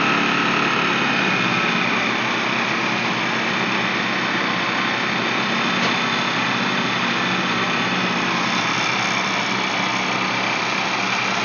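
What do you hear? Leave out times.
Generac GP1200i inverter generator's small single-cylinder engine running steadily on its freshly cleaned and rebuilt carburetor.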